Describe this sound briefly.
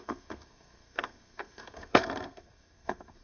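Small plastic toy figurines handled, tapped and set down on a plastic playset and a tabletop: scattered sharp clicks and knocks.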